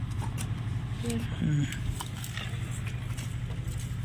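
A steady low hum runs under the garden work, with a few faint clicks. A brief murmured voice sound comes about one and a half seconds in.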